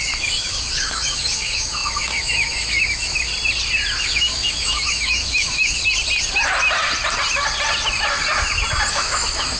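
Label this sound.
rooster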